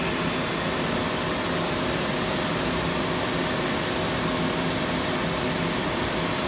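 Steady hum and hiss of running machinery in a metal-cutting shop, with a few faint light ticks about three and a half seconds in and again near the end.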